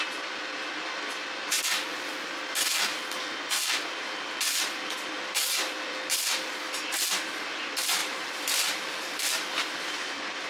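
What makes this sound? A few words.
scraping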